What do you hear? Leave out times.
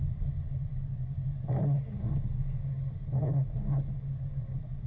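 Steady low drone of a car driving on a wet road, heard from inside the cabin.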